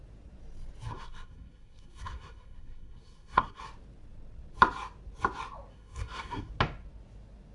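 A kitchen knife chopping on a wooden cutting board, cutting up tomatoes: about eight sharp, irregularly spaced chops.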